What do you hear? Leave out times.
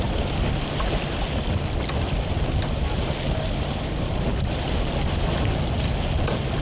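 Wind blowing across the microphone and water rushing along the hull of a sailboat under sail.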